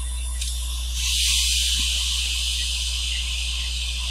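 Quick 861DW hot air rework station blowing through its nozzle: a steady hiss of airflow that starts suddenly about a second in and eases off slightly.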